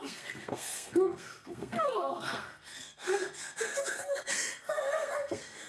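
A person laughing and gasping, with wordless voice sounds.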